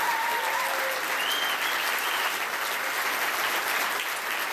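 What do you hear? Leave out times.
Audience clapping steadily, a sustained ovation at the close of a speech.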